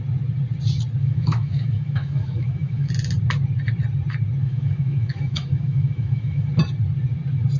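Scattered light clicks and taps of hands handling a piping bag and a cake stand, irregular and a second or so apart, over a steady low hum.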